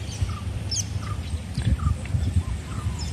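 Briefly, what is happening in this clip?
Birds chirping and calling in short, scattered notes over a low, irregular rustling noise.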